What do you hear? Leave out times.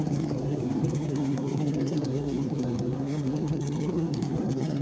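Steady drone of a jet airliner's engines and airflow, heard inside the passenger cabin during descent.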